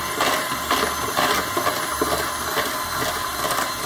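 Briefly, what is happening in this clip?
Handheld electric mixer running steadily, beating eggs and sugar until light and frothy, with light clinks from a wire whisk stirring in a glass bowl.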